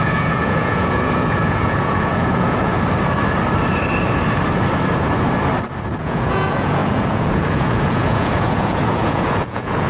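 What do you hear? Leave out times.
Traffic noise from a police-escorted motorcade going by: car and motorcycle engines and tyre noise, steady throughout.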